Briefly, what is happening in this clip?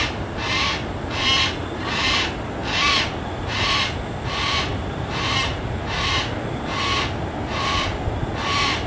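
Yellow-tailed black cockatoo calling over and over.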